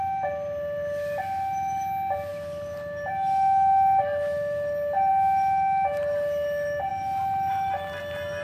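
Level-crossing warning alarm sounding a two-tone high-low pattern, each tone held about a second, warning that a train is approaching the crossing. A low rumble runs underneath.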